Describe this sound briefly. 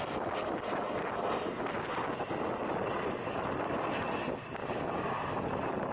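Jet engine noise from a Fuji Dream Airlines Embraer E-Jet's two CF34 turbofans at takeoff thrust as the regional jet accelerates down the runway.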